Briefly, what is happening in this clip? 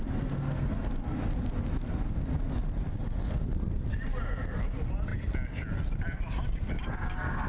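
Wind buffeting the microphone over the rolling rumble of a wheelchair travelling fast downhill on pavement: a steady, loud low noise throughout.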